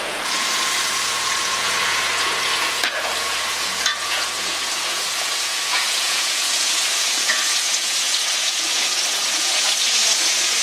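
Masala-coated fish with curry leaves frying in a wide pan of hot oil, sizzling steadily, with a few sharp clinks of a steel spatula against the pan.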